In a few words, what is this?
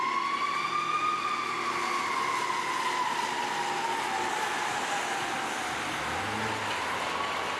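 siren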